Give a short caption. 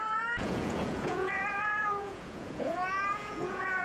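Domestic cat meowing over and over: loud, drawn-out, wavering calls, one after another with only short breaks between them.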